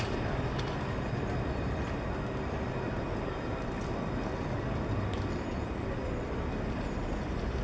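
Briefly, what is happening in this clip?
Steady city street noise with the rumble of traffic and a tram running across a bridge.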